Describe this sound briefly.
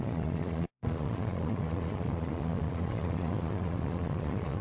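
Steady low engine drone at constant speed, unchanging.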